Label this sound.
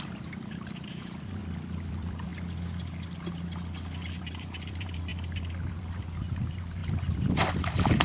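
water splashing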